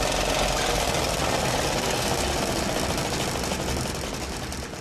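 A steady, rough rushing machine noise with a fast flutter, fading out toward the end.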